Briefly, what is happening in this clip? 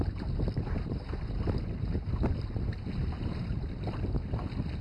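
Wind buffeting the microphone over the rush and irregular slap of lake chop against the hull and outrigger float of a small wooden sailing canoe trimaran under way in a Force 4 breeze.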